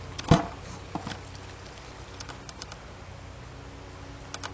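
A few sharp clicks and snaps: one loud one about half a second in, a couple of smaller ones a moment later, and a pair near the end, over a faint steady hum.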